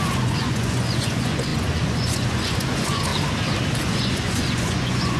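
Garden ambience: a steady low rumble with many short, high chirps scattered through it.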